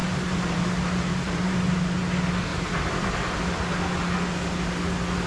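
River rapids ride machinery running with a steady low hum, over an even wash of moving water.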